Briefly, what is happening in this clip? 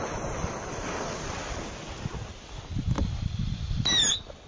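Whistling fireworks on sticks.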